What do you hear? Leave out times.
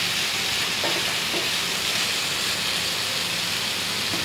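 Chicken pieces and masala sizzling in oil in a granite-coated nonstick frying pan, a steady hiss, while a wooden spatula stirs them with a few light knocks and scrapes against the pan.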